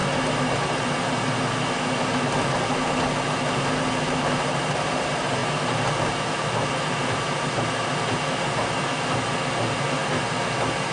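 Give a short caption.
Flashforge 3D printer running a print: a steady whir of fans and motors, with a low hum that comes and goes as the print head moves.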